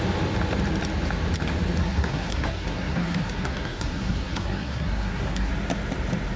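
Steady low rumble of background road traffic, with small scattered metallic clicks from a screwdriver tightening wire screws on a screw terminal block.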